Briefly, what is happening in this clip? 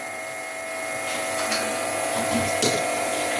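A steady electrical buzzing hum runs on in the kitchen while a metal spatula works chicken and spices in a cooking pot.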